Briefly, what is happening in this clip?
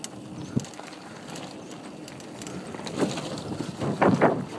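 Bicycle ridden over a rough dirt trail.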